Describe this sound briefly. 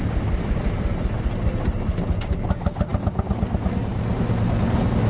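Lanz Bulldog D6516's single-cylinder two-stroke hot-bulb engine running steadily under load, its rapid, even exhaust beat pulling a mulcher through pasture grass.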